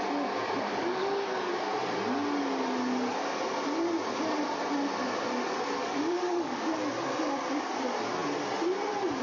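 Hand-held hair dryer running with a steady blowing whir. A wavering pitched sound rises and falls over it several times.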